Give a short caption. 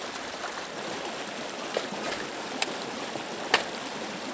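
Creek water rushing and trickling through a breach being opened in a beaver dam of sticks and mud. Scattered sharp snaps and knocks come from sticks and a shovel working the dam.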